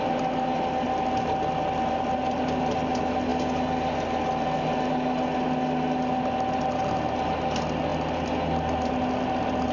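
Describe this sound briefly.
Sidetrax SM150 three-blade rotary cutter driven off the PTO of a New Holland Boomer 50 tractor, mowing grass. It makes a steady high mechanical whine over the tractor's engine.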